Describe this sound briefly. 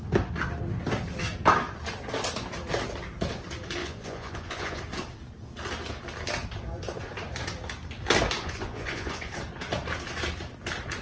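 Irregular rustling, clicks and taps as bike parts, packaging and papers are handled.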